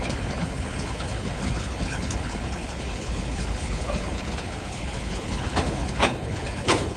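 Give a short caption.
Freight train wagons rolling past: a steady rumble of steel wheels on rail.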